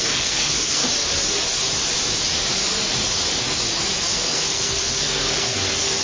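Compressed-air gravity-feed paint spray gun spraying, a loud steady hiss.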